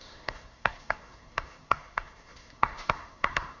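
Chalk writing on a blackboard: a run of short, irregular taps and scratches, a few each second, as the letters are written.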